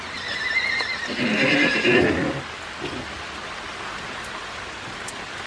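Horse neighing once, a call of about two seconds that starts high and wavering, then turns lower and louder before it stops.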